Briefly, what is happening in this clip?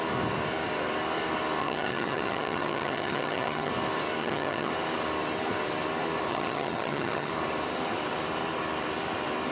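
Vapor honing cabinet running, its blast gun spraying a water-and-media slurry with compressed air onto a metal part: a loud, steady rush with a slightly wavering hum beneath it.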